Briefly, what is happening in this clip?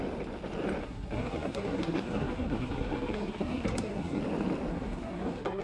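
Mountain bike, a 2016 YT Capra AL 1, ridden on a dirt trail: tyres rolling over the ground with rattling and clicking from the bike, and wind buffeting the microphone.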